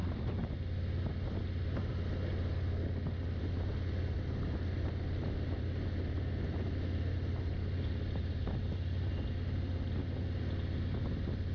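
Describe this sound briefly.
Harley-Davidson Road King's V-twin engine running steadily at highway cruising speed, with wind noise over the microphone.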